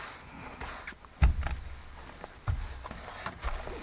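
Cotton quilt block being flipped and handled on an ironing board, with faint fabric rustling, a few light clicks and two soft low thumps, one about one and a half seconds in and one near three seconds in.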